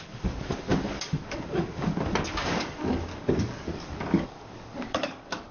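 Footsteps of several people hurrying along a wooden-floored corridor, an irregular run of knocks and thuds that thins out near the end.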